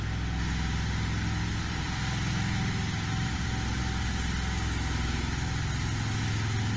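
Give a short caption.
A steady, low engine drone runs without a break, like a machine idling.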